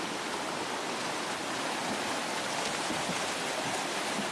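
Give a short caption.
River rapids rushing: a steady, unbroken wash of churning whitewater.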